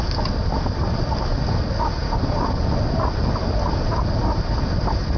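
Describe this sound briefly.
Wind buffeting the microphone of an action camera on a moving road bike, heard as a heavy, steady rumble with road noise.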